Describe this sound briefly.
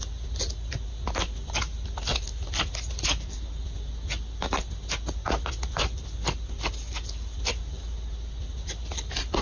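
Sticky slime being pressed into and pulled out of a plastic ice cube tray by fingers: irregular quick clicks, pops and crackles throughout.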